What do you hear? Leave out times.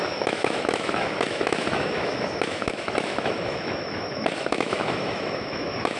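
Fireworks display.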